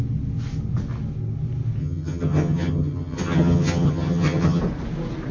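A 1970s US hydraulic elevator with a low steady hum, then a few clicks and a louder sliding rumble about three seconds in, as the car doors open.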